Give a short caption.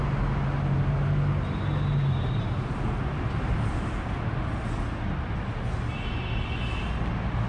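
City street traffic: a steady rumble of engines and tyres.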